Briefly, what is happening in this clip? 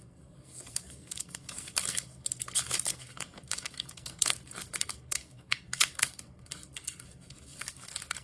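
A trading-card pack's foil wrapper being crinkled and torn open by hand.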